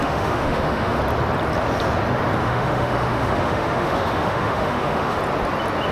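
Steady rush of a shallow river's current flowing over stones, with a few faint light clicks.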